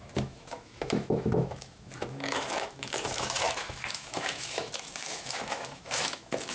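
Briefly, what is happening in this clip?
Plastic shrink wrap being torn and peeled off a sealed trading card box, crinkling and crackling.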